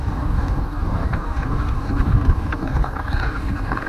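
Wind rumbling on the microphone of a bicycle's handlebar camera while riding, with scattered light clicks and rattles from the bike.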